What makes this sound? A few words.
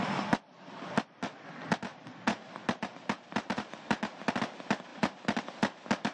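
train horn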